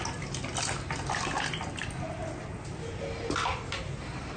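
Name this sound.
kitchen utensils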